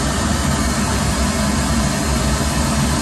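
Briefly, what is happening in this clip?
Pink noise played steadily through studio loudspeakers as a full-range test signal for measuring the room's frequency response, a constant hiss with its energy strongest in the bass.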